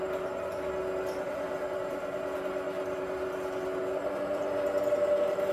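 Homemade ride-on miniature train running along its track toward the listener, its drive giving a steady pitched hum. The hum grows louder about five seconds in as the train comes closer.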